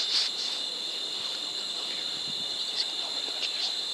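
Steady high-pitched chorus of night insects, crickets trilling, with a few faint short clicks and rustles.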